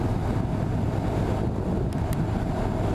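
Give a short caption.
Honda NC750's parallel-twin engine running steadily at cruising speed, mixed with wind rushing over the microphone.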